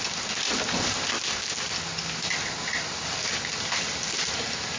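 Hands working at a tightly cloth-wrapped parcel: scattered light rustles and about half a dozen small sharp ticks, unevenly spaced, as the wrapping is handled and pulled at.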